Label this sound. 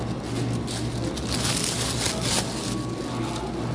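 plastic bag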